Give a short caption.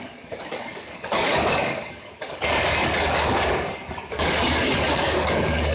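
Passenger coaches of the 12397 Mahabodhi Express passing close by at speed, wheels clattering and cracking over the track in loud surges with brief lulls between them.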